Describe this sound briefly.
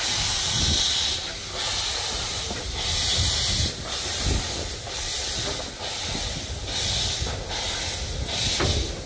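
Narrow-gauge steam locomotive pulling away.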